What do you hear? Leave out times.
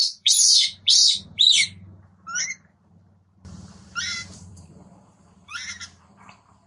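Infant long-tailed macaque screaming in distress during weaning.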